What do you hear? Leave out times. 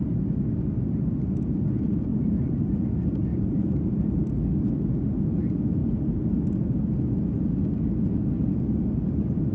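Steady cabin roar inside a Boeing 737 MAX 9 in the climb after takeoff: the CFM LEAP-1B turbofans and the rush of air over the fuselage, a deep, even rumble heard through the cabin wall.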